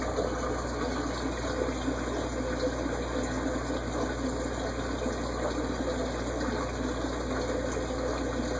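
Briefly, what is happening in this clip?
Steady rush of moving water in an aquarium: the constant splashing and circulation of the tank's water, unchanging throughout.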